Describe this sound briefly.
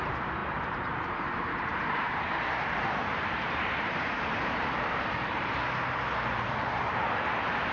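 Boeing 747-400 airliner on final approach with its landing gear down, a steady rushing jet noise.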